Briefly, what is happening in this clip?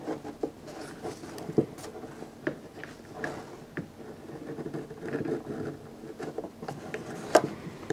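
Utility knife blade scraping and prying at the metal lid of an Inverto satellite LNB housing, lifting its covering: irregular short scrapes and sharp clicks of the blade against the metal.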